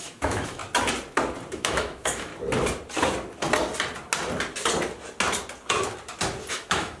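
Footsteps on a gritty, debris-strewn concrete floor, a steady walking pace of about two steps a second, each step a short scuffing crunch.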